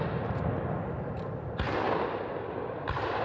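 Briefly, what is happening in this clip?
Aerial firework shells bursting one after another at uneven intervals, some in quick pairs.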